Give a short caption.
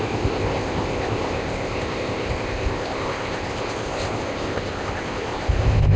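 Ocean surf washing onto a beach, a steady rushing.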